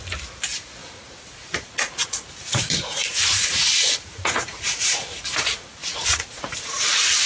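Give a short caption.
Wooden nunchucks swung through the air.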